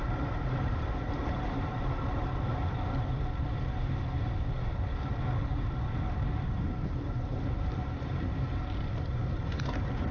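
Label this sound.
wind noise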